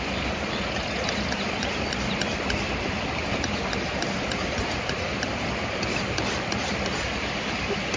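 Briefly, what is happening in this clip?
Metal palette knife mixing and spreading oil paint on a palette, giving soft scraping with many small faint clicks, over a steady background hiss.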